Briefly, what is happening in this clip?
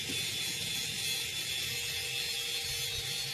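Corded electric drill, clamped in a drill stand, running steadily at constant speed: an even hum with a fine, rapid ticking.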